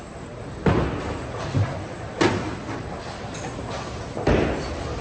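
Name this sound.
bowling alley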